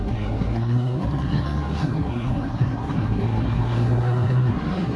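Inside a moving car: a steady low hum of engine and tyre road noise while driving along.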